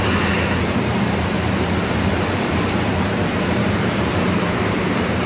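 Loud, steady industrial noise, an even rushing hiss over a low machine hum.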